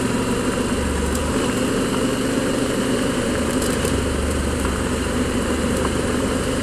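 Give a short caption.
Adventure motorcycle's engine running steadily while riding along a gravel track, with tyre and wind noise.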